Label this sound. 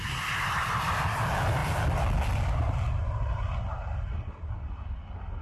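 jet engine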